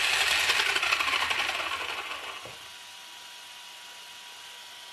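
Zombie 8E RC monster truck's electric motor and drivetrain spinning its wheels in the air under throttle, a steady whirring with a light rattle. It fades out as the wheels slow and stops about three seconds in.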